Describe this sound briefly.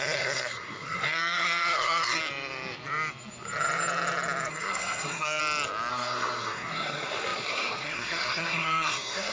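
A flock of sheep bleating, many overlapping wavering baas one after another with short gaps between them.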